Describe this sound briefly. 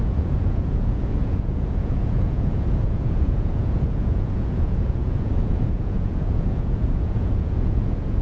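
Steady rushing noise, heaviest in the low end, that does not change in level and has no separate clicks or tones in it.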